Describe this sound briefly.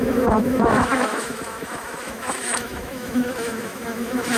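Honeybees buzzing steadily around an opened hive, a constant hum. A few short sharp clicks and scrapes of a metal hive tool on the wooden frame and comb come through now and then.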